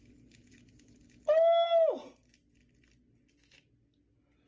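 A man's high-pitched falsetto exclamation, held level and then falling away, about one and a half seconds in. After it comes the faint crackle of a mandarin orange being torn apart by hand.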